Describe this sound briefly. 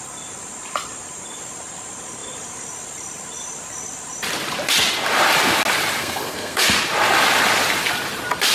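Forest ambience of steadily buzzing insects with a few short bird calls.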